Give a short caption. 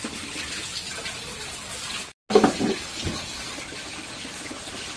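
Running water.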